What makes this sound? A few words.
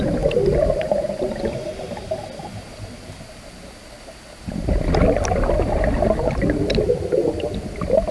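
scuba bubbles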